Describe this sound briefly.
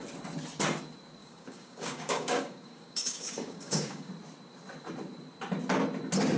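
Scattered knocks and clunks as a car's hood is unlatched and lifted.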